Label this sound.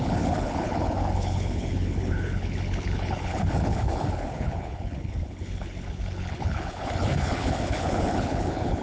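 sea waves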